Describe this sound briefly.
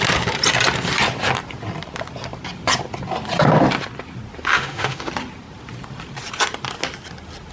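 Cardboard and plastic packaging of a portable hard drive opened and handled by hand: rustling, crinkling and scraping with many sharp clicks and snaps.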